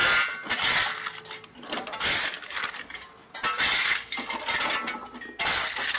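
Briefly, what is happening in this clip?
Steel shovels scraping and scooping dirt and gravel off a paved road surface in repeated rough, clinking scrapes, with a Yanmar mini excavator's diesel engine running low underneath.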